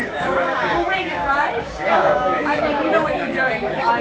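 Several people talking at once in a crowded room: overlapping conversation and chatter.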